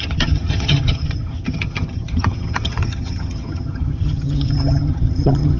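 Water lapping against a small aluminum fishing boat's hull with wind rumble on the microphone, broken by scattered clicks and knocks of gear on the deck. A faint steady hum comes in about one and a half seconds in.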